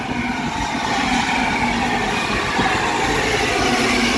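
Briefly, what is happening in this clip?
LNER A4 steam locomotive 60007 Sir Nigel Gresley running slowly into the platform with its coaches.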